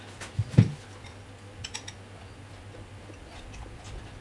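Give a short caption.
Plates and cutlery knocking and clinking on a dining table.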